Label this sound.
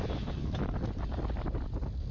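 chainsaw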